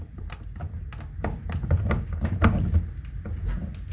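Screwdriver turning and tightening the neutral terminal screw of a 50-amp range receptacle: irregular small metal clicks and scrapes over a low handling rumble.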